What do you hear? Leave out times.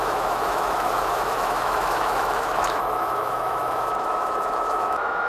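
Pork belly, tofu and zucchini sizzling in a shallow broth on a griddle pan.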